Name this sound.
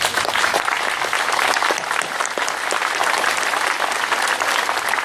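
applause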